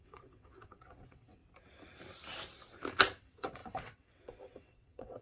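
Sliding paper trimmer cutting through a stack of several layers of patterned paper: the blade carriage scrapes down the rail with a hiss, then gives a sharp clack, followed by a few lighter clicks and paper rustling as the cut pieces are handled.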